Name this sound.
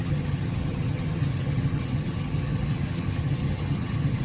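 rumble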